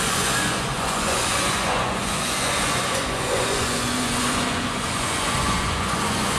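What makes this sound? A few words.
packing machine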